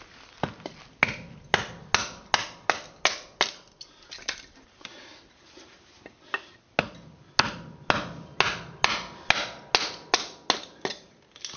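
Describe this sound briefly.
Small wood splits being chopped into kindling.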